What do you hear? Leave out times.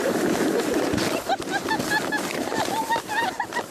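People laughing and squealing during a fast sled ride down a snowy hill.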